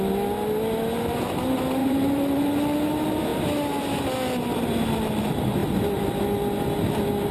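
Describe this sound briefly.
On-board sound of a Legend car's Yamaha 1200 cc four-cylinder motorcycle engine at racing speed.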